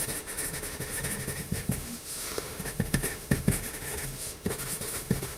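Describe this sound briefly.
Pen writing on a paper worksheet: faint, irregular scratching strokes of the pen tip as words are written out.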